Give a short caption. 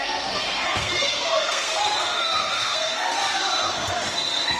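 A basketball dribbled on a gym floor, a string of short dull bounces, under shouting and chatter from players and spectators in a large indoor hall.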